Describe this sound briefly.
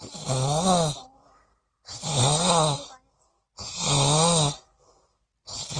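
A sleeping woman snoring loudly in a steady rhythm.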